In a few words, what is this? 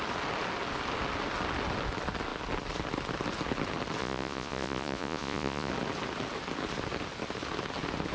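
rain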